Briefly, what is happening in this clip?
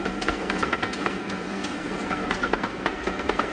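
Steam-hauled passenger train of coaches running past and drawing away, its wheels clattering over the rail joints in frequent sharp clicks over a steady rumble.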